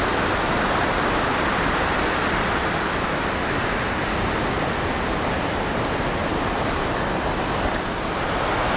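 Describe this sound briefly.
Steady rushing wash of surf breaking on a sandy beach, an even noise with a low rumble underneath.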